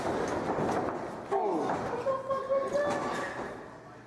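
A wrestling ring's mat taking a heavy body impact, with a rumbling thud and a few knocks. After about a second and a half, a man gives a drawn-out shout that falls in pitch and then holds one note.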